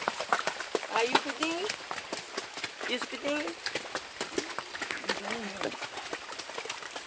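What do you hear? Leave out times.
A horse's hooves stepping along a wet, muddy trail, irregular clicks and knocks, with short bits of voices.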